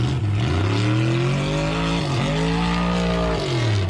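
Off-road truck engine revving hard. The pitch climbs over about two seconds, dips briefly, holds high, then falls away near the end.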